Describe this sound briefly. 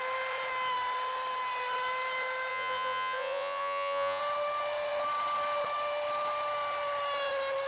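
Compact trim router spinning a roundover bit along the edge of a pine board.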